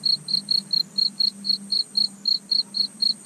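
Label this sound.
insect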